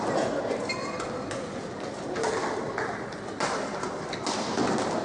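Badminton rally: several sharp racket strikes on the shuttlecock, the loudest about three and a half and four and a half seconds in, over a steady murmur in the hall.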